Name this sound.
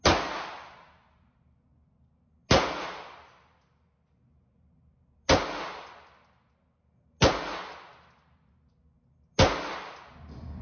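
gunshot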